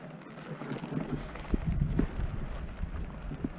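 Wind buffeting the microphone and a mountain bike rolling over rough grass and stones, growing louder about half a second in, with a heavier rumble and a few knocks from about one and a half seconds in as the bike runs over rougher ground.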